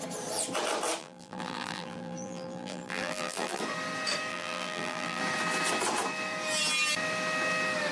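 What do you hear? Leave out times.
Cordless drill driving screws into pine: the motor whines in short runs with sharp clicks.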